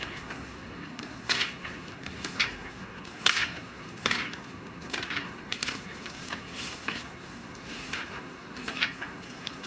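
Pages of a large book being turned by hand, one after another: a quick, irregular string of short papery swishes and rustles, over a dozen in all.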